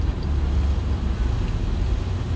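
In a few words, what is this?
vehicle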